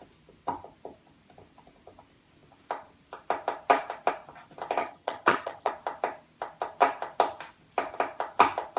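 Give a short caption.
A computer mouse button clicked over and over in quick irregular bursts.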